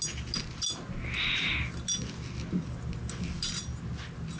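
Small stainless-steel parts of a Ruger New Vaquero revolver's grip frame and trigger guard clicking and clinking against each other as they are handled, a few separate sharp clicks with brief ringing.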